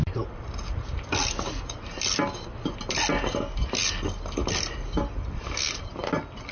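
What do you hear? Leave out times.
Hand tools clicking and clinking on metal: a long run of irregular ratchet clicks and clanks, as bolts are screwed back into a car's axle mountings.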